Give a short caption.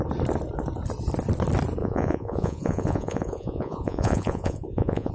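Mountain bike rolling over a bumpy dirt track, picked up by a handlebar-mounted phone.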